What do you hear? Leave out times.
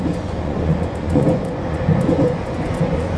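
JR Kyushu 303 series electric multiple unit running along the line, heard from inside the driver's cab.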